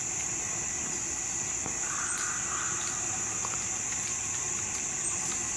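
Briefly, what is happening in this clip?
Steady high-pitched drone of summer insects in the woods.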